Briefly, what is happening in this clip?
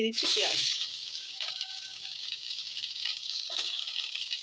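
Sliced onions and green chillies going into hot mustard oil in a kadai.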